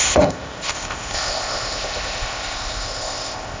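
Aerosol spray paint can hissing as paint is sprayed: a short burst at the start, then a steady spray of about two seconds that stops shortly before the end. A sharp knock, the loudest sound, comes about half a second in.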